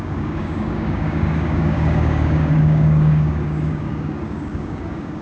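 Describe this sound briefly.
A motor vehicle going by outside, heard from indoors.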